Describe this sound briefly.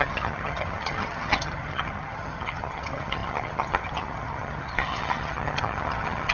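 A border collie–Rottweiler cross eating from a steel bowl.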